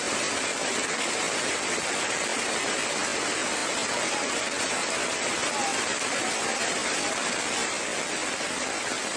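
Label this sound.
water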